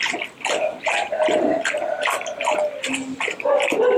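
A wooden pole plunged and stirred in a plastic barrel of indigo dye. The liquid sloshes and splashes in short, irregular strokes, about two or three a second.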